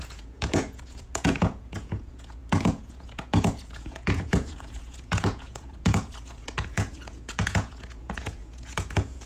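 Hard plastic trading-card holders clicking and clacking against each other as a stack of cased cards is handled and shuffled through, sharp irregular clicks about twice a second.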